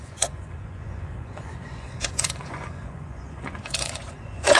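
Wrench on the alternator's rear mounting bolt: scattered metallic clicks and clinks as the bolt is worked loose, with a louder clatter of metal near the end.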